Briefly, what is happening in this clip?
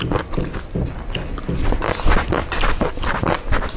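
Close-up mouth sounds of a person biting and chewing crisp fried food.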